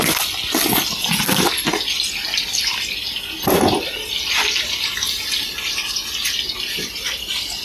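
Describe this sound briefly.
A metal ladle clinking and knocking against a metal cooking pot, with faint liquid sloshing, as braising liquid is stirred and pots are handled. Irregular clinks come in a cluster.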